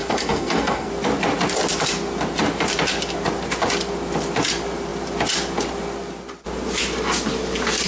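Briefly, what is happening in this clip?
Fork tines pricking rolled cracker dough on a parchment-lined sheet pan.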